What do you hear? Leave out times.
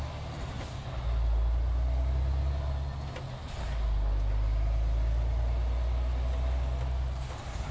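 MAN TGX 470 truck's straight-six diesel engine running under way, heard inside the cab, its low drone swelling and easing as the throttle comes on and off.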